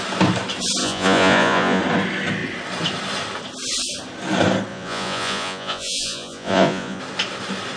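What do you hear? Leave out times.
Sewer inspection camera's push cable being fed by hand down the drain line.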